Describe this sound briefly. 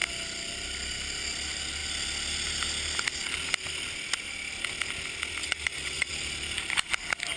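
Ice go-kart engine running under way, heard from the driver's seat, its pitch rising and falling through the corners, with scattered sharp clicks and knocks.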